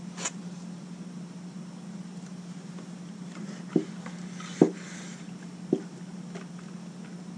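Steady low hum with scattered sharp clicks and knocks of tools and parts being handled at a scooter's front disc-brake caliper, three louder knocks falling in the middle.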